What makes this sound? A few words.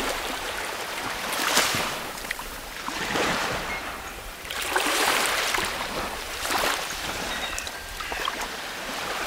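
sea waves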